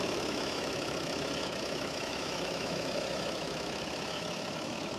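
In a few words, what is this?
diesel engine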